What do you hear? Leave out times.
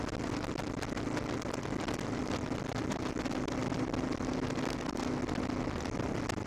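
Cruiser motorcycle engine running steadily at highway speed, under heavy wind rush on the handlebar-mounted microphone.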